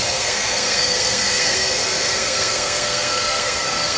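Steady machine whir with several faint, steady high tones, even and unbroken: a Sharp SV-2412 CNC vertical machining center running under power.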